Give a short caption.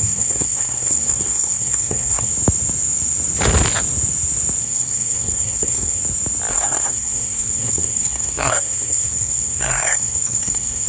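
A steady high-pitched insect drone.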